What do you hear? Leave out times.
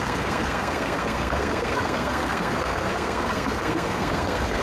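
Stream running over moss-covered rocks: a steady, even rush of water.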